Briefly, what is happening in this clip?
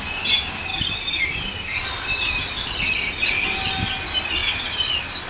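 Freight train of covered hopper wagons rolling past, its steel wheels squealing against the rails in shifting high-pitched tones over a low rolling rumble.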